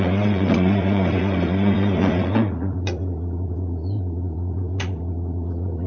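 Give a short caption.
Electrolux Time Manager front-loading washing machine running its wash cycle with no drum movement, its faulty state.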